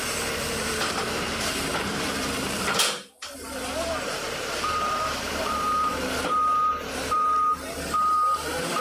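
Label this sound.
excavator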